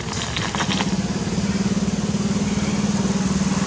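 Small engine running steadily with an even, pulsing drone, with a few light clicks within the first second.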